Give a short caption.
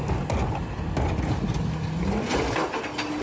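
A rear-loader garbage truck's diesel engine runs while its hydraulic cart tipper lifts and empties a plastic recycling cart.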